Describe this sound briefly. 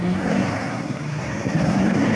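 Toyota Hilux 4WD engine revving under load as it climbs a rutted, washed-out dirt hill.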